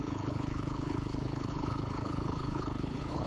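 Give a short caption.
Dual-sport motorcycle engine running while riding, heard in several short stretches that cut abruptly from one to the next.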